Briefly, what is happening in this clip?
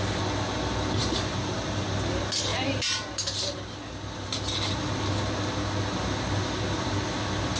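A metal lid and a metal spatula clank against a stainless steel wok as the lid comes off and the chicken wings and potatoes are stirred. The clanks come in scattered groups over a steady low hum.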